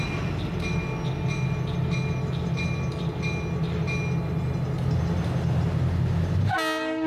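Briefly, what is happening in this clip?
Diesel locomotive engine running as it leads a passenger train slowly toward the listener.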